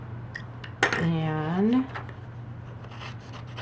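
Metal scissors picked up off a desk with a sharp click about a second in, then a few light clicks as they start cutting into paper.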